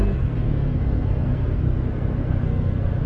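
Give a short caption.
Honda PCX 125 scooter's single-cylinder engine running while riding at low speed.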